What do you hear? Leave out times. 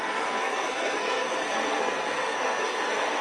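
Snack-stick extruder and production-line machinery running: a steady mechanical drone with several constant whining tones from the electric motors and inverter drives.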